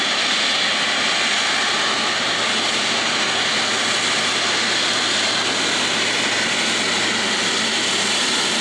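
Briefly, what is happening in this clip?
Boeing 777-200's twin jet engines at taxi thrust as the airliner rolls past.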